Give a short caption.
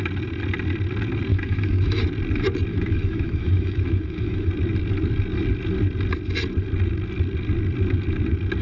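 Steady low rumble of wind and road vibration picked up by a camera mounted on a road bike's handlebars while riding over paved streets, with a few short clicks and knocks.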